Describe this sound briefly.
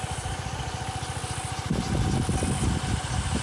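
SYM Woo 115 scooter's small single-cylinder engine running steadily.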